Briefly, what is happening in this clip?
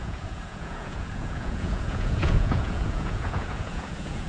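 Mountain bike descending a dirt trail: rushing wind on the helmet camera's microphone with the rumble and rattle of the bike over rough ground, growing louder as speed builds.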